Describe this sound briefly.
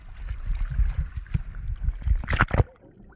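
Seawater sloshing and gurgling around a waterproof camera housing as it rides the surface swell and dips underwater, with scattered sharp knocks and splashes.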